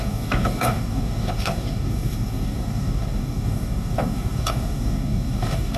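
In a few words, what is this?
graphics card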